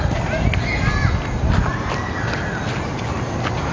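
Toddler's footsteps crunching and clicking on wood-chip playground mulch, with several short high-pitched rising-and-falling chirps over a low rumble of wind on the microphone.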